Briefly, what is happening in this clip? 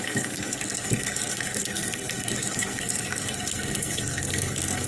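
Aquarium air bubbler and filter: water bubbling and trickling steadily, with many small pops and drips.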